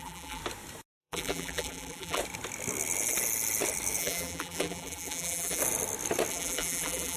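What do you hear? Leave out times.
Irregular plastic clicks and rattles of a Dickie Toys toy trolleybus rolling over plastic toy train track.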